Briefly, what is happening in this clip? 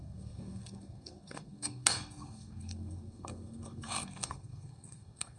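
Whiteboard marker being handled.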